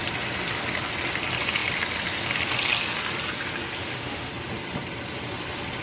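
Tofu blocks frying in hot oil in a glass-lidded pan: a steady, dense sizzle that starts right after the opening and cuts off suddenly near the end.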